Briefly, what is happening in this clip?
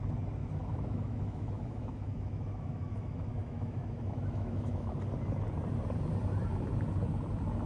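Steady low rumble of city traffic.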